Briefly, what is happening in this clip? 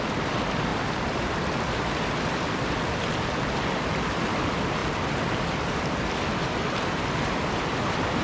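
Fast mountain trout stream rushing over rocks and through whitewater riffles, a loud, steady rush of water with no pauses or changes.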